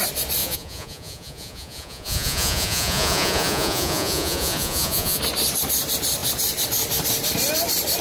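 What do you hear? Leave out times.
Small live-steam model engine running, its exhaust chuffing in fast, even beats.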